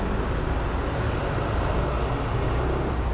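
Scooter engine running at low speed with road and wind noise, a steady low rumble while the bike creeps along. A voice starts just before the end.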